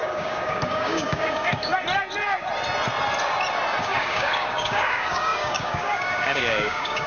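Sounds of college basketball play on a hardwood court: sneakers squeaking in many short chirps as players cut and shuffle, and a basketball being dribbled, over a steady background of arena noise.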